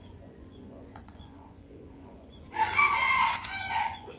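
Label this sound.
rooster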